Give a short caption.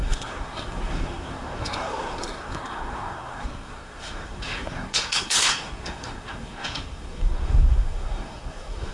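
Workshop handling noises as small parts and tools are picked up and set down.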